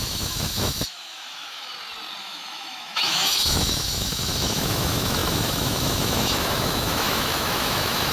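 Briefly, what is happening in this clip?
Handheld marble cutter with a diamond blade cutting through a black stone slab.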